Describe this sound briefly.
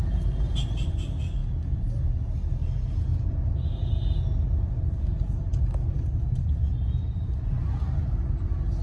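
Car cabin rumble while driving slowly in street traffic: a steady low drone of engine and road noise heard from inside the car.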